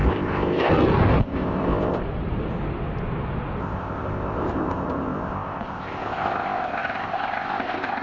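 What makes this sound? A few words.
jet, helicopter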